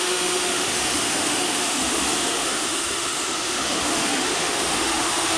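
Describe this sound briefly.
Bosch Athlet cordless stick vacuum running steadily as it is pushed over a hard floor: a constant hum under a rushing air noise.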